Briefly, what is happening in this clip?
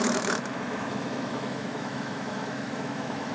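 Tractor-driven PTO stump grinder's carbide-toothed rotor chewing into a hard ash stump, a dense grinding hiss over the steady drone of the tractor's diesel engine at full throttle.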